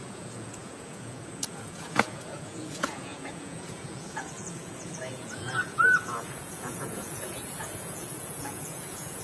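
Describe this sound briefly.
Outdoor ambience dominated by insects.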